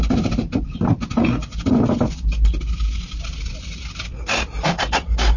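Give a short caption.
Stiff-bristled brush swept over a sanded pine wood clock face to clear the sanding dust: a run of short, irregular scratchy strokes.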